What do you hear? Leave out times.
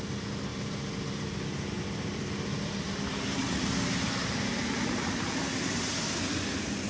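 Caterpillar XQ400 365 kW diesel generator set running steadily at 1,800 RPM, a constant engine drone and hum.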